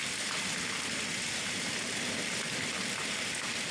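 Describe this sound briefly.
Hailstorm with heavy rain pelting down on a paved yard: a steady, dense hiss with scattered sharp ticks of hailstones striking.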